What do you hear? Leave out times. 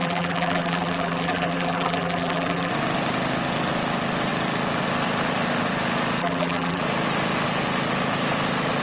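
Gas-powered core drill running steadily, with the truck-mounted slurry vacuum running alongside.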